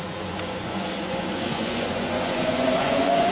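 Kintetsu electric commuter train running in along the platform, growing steadily louder as it nears, with a motor whine that climbs in pitch over the last second or so and a few short hisses.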